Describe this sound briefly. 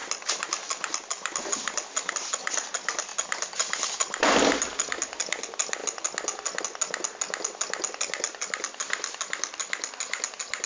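Homemade gamma-type Stirling engine running, its mechanism giving a rapid, even ticking.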